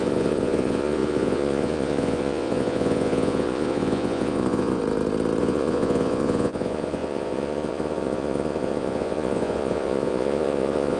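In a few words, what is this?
chainsaw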